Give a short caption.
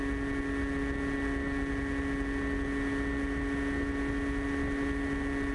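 Brushless electric motor and propeller of a TBS Caipirinha flying wing running at a steady cruise throttle: a constant buzzing whine whose pitch does not change, heard from the onboard GoPro, with a low rumble of wind on the microphone.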